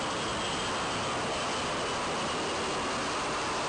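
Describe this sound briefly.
Airbus A340-300's four CFM56 turbofan engines at go-around power as the jet climbs away overhead.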